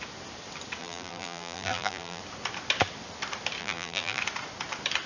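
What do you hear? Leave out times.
Computer keyboard typing.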